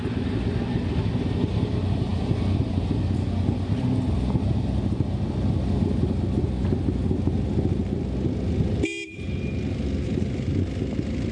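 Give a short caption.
Engine of a lifted Jeep off-roader running steadily under load as it crawls up a steep forest track.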